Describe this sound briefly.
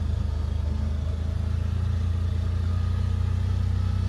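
CFMoto ZForce 950 side-by-side's V-twin engine running steadily while driving, heard from the cab.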